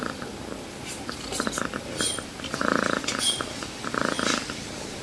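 Domestic cat purring faintly while asleep, a soft pulsing rumble that swells and fades about four times, roughly every second and a half.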